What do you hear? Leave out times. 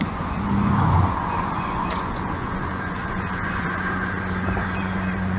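Open-air ambience on the water.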